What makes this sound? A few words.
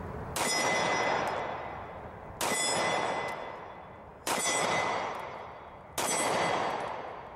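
pistol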